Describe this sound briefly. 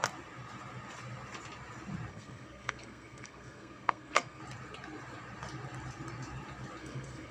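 Irregular clicks and clatters of a screwdriver and hard plastic parts being handled while an electric kettle's base is unscrewed and taken apart.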